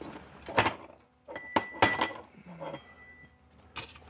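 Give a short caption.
Metal parts and tools being handled on a workbench, clinking and knocking in an irregular string of sharp strikes.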